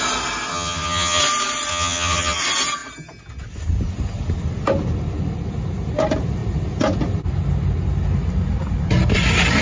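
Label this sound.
circular saw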